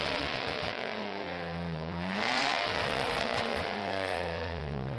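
BMW E36 3 Series engine being revved in neutral when warm: the revs fall away, climb sharply to a peak about two and a half seconds in, then wind down slowly toward idle. The hot engine is being revved hard to clear out carbon.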